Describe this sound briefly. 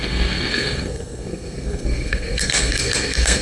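Small hand-squeezed bar clamp being fitted and tightened over a glued seam: a soft rubbing hiss.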